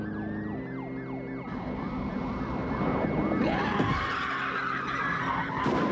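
Police car sirens wailing and yelping, several overlapping, over the noise of speeding cars. The sirens and engine noise grow louder about three seconds in.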